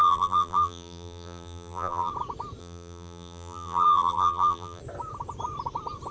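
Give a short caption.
Zebra doves (perkutut) cooing.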